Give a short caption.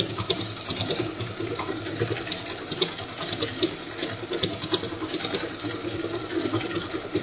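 Sewing machine running continuously, sewing a decorative stitch over the seams of a crazy quilt block with a fast, even chatter of needle strokes.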